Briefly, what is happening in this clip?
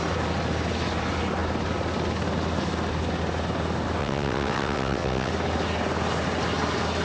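French Navy Aérospatiale Alouette III helicopter in flight: its Turbomeca Artouste turboshaft and rotor run steadily and loudly, with a strong low hum.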